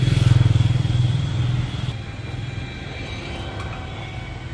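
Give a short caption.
Road traffic: engines of passing vehicles with horns tooting.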